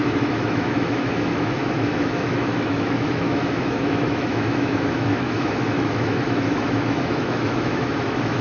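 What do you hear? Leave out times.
A fan's steady hum, even and unchanging, with a wooden spatula stirring thick cream soup in a metal pot beneath it.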